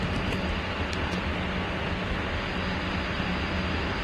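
Steady low hum with about four faint, short clicks of a computer mouse or keys in the first second and a half.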